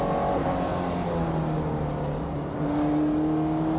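A race car's 5.0-litre stroker V8, a dual-overhead-cam engine punched out to 5.0 litres, running hard under load, heard from inside the cockpit. Its note dips briefly about half a second in, then gets louder and climbs slowly in pitch about three seconds in.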